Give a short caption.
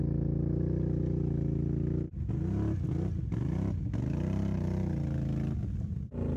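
Can-Am Outlander XMR 570 ATV's V-twin engine revving hard while churning through deep mud.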